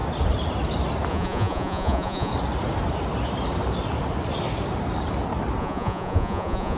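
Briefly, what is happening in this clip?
Footsteps walking over dry leaf litter and twigs, with a few faint bird chirps, over a steady low rumble.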